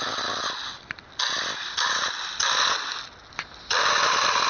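Compressed-air plastic pop-bottle machine gun firing: about five hissing blasts of air, each half a second to a second long, the last and loudest near the end, with a few sharp clicks in the gaps.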